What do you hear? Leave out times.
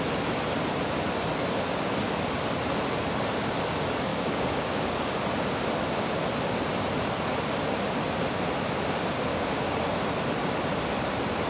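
Steady rushing of river water pouring over a weir.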